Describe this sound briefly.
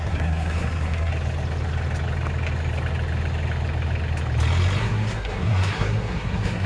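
1973 Lincoln arc welder running with a steady low hum that shifts in pitch a few times as the weld goes on, with the crackle of the welding arc at times.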